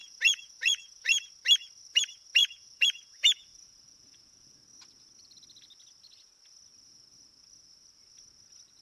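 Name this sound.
avocet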